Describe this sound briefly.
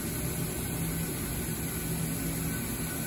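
CNC router running with a steady low hum and even hiss while it homes its axes to find its zero point.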